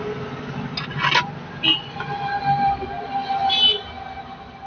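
Hand tools and wires being handled while soldering a wire onto a capacitor on a TV mainboard: a few sharp clicks and taps over a low background rumble, with two brief high chirps about two and four seconds in.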